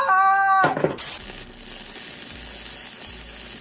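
A held, pitched note for the first second, then a MIG welder's arc crackling steadily as a bead is laid on a cracked steel clutch pedal bracket.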